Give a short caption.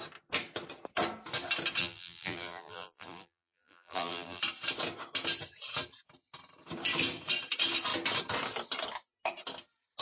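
Dishes and the wire racks of a Kenmore dishwasher clattering and clinking as they are handled, in three long bursts.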